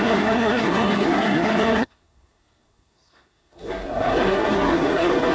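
Tanner planer's new 1 hp electric motor and belt-driven cutterhead running with a steady hum and whine; the machine was freshly unseized and greased and runs smoothly. It cuts off abruptly about one and a half seconds in, and after a short silence spins up again and runs on.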